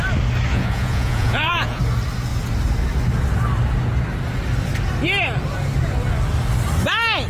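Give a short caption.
Steady low rumble of street traffic.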